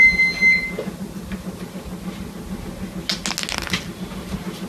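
A dog treat dropped onto a hard floor, clattering in a quick run of sharp clicks as it bounces and settles about three seconds in. In the first second a high, steady tone sounds briefly.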